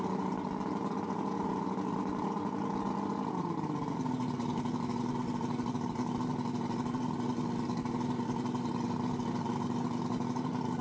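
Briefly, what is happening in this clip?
Yamaha 150 V6 two-stroke outboard running steadily.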